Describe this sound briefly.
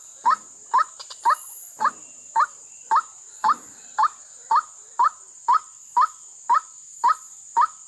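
White-breasted waterhen (ruak-ruak) calling.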